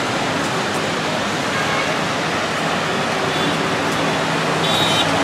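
Heavy rain falling steadily in a downpour: a dense, even hiss of drops on water and hard surfaces.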